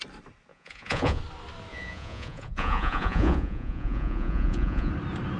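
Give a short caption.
LLY Duramax 6.6-litre turbodiesel V8 in an 05 Chevy Silverado being started from inside the cab: a few clicks as the key turns.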